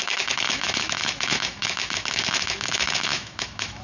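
Ground firework going off in a rapid run of crackling pops while it throws sparks. The pops stop for a moment about three and a half seconds in, then start again.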